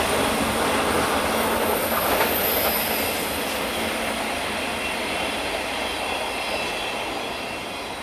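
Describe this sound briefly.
A freight train hauled by two EF64 electric locomotives, with five Taki tank wagons, passing at close range.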